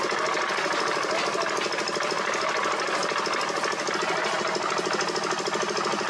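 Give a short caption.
Diesel engine of a small portable cement mixer running steadily with a rapid knocking clatter, its drum turning a load of cement, broken stone and sand.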